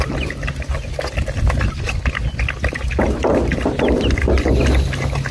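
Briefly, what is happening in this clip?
Puppies and adult dogs eating soupy food from a small bucket: wet lapping, slurping and chewing with many small clicks, over a low steady rumble.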